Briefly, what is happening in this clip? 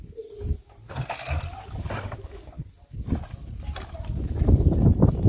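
Small glass tea glasses being washed by hand in a bowl of water: water sloshing and glass lightly clinking.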